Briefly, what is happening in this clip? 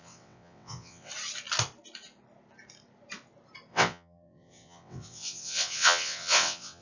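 Foil trading-card packs crinkling and tearing open by hand, among irregular knocks and taps of a cardboard box and packs being handled on a table. There are several longer bursts of crinkling.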